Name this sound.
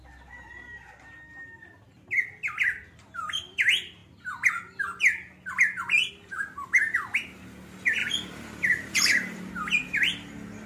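pitohui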